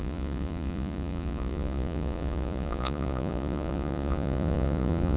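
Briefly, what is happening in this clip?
Inside the cab of a 2013 Ram 3500 under way: its 6.7-liter Cummins inline-six turbo diesel drones steadily under road and tire noise.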